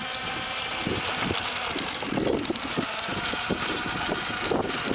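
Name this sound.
ducted fan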